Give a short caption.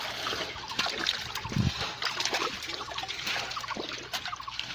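Hands groping and sloshing through shallow muddy water and soft mud, a steady run of irregular splashes, squelches and trickles.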